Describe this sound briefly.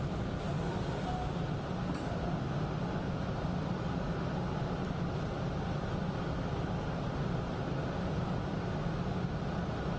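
Hanshin 5500-series electric train running on the track: a steady, even rumble.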